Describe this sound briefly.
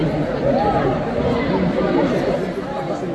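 Overlapping chatter of many voices, children's among them, with no one voice standing out, in a large sports hall.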